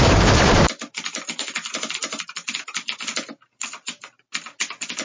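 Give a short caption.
Experimental noise composition: a dense, irregular stream of rapid clicks and crackles.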